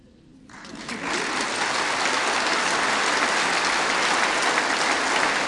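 Audience applauding: the clapping begins about half a second in and swells within a second to steady, sustained applause.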